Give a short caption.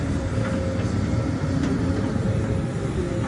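Sumitomo hydraulic excavator working: its diesel engine runs steadily under load, with a whine that comes and goes and rises and falls as the hydraulics work. A few sharp knocks are heard.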